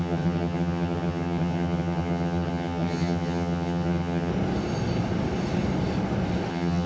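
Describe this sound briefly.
Steady low background rumble of a railway station and the surrounding city, even in level.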